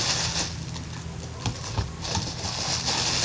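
Rustling and a few light clicks of objects, likely the card packs, being handled close to the microphone.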